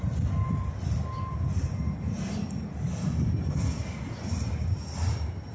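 Last autorack car of a freight train rolling past on the rails: a low, uneven rumble of its wheels and running gear.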